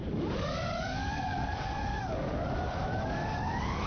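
FPV quadcopter's brushless motors whining from the onboard camera, the pitch following the throttle: a dip just after the start, a steady stretch, then a long climb that falls away sharply near the end, over a low rumble.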